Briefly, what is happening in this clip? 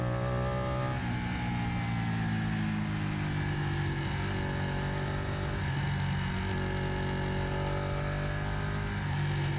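Ducati 959 Panigale Corse's 955 cc Superquadro L-twin on its stock exhaust, heard from on board while lapping a track. The engine note climbs in pitch under acceleration and falls away as the bike slows for corners, several times over.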